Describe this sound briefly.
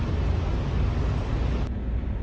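Steady low rumble of a ferry's engines and hull vibration heard inside the ship.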